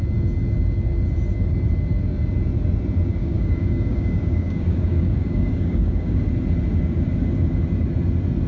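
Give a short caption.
Boeing 737-800's CFM56-7B jet engines at takeoff thrust, heard from inside the cabin during the takeoff roll.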